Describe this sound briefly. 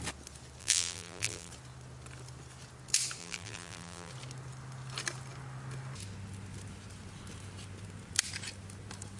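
Small fire of thin dry twigs crackling.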